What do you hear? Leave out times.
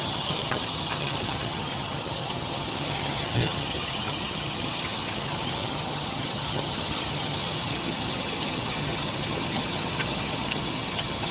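Beef sirloin sizzling as it cooks.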